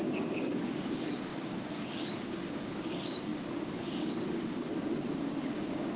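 Outdoor ambience: a bird chirping in short calls about once a second over a low, steady background noise.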